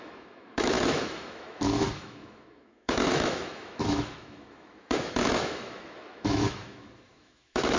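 Pyroally 100-shot fireworks cake firing its shots: eight sharp bangs, about one a second with two in quick succession near the middle, each fading away over about a second.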